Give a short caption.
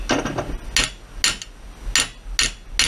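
Hammer blows on a Ford Fiesta's front hub and steering knuckle held in a bench vice, to drive the seized hub out.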